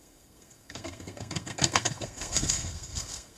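Footsteps on a wooden plank bridge and through dry fallen leaves, a quick run of crunches and knocks with camera-handling rustle, starting about half a second in.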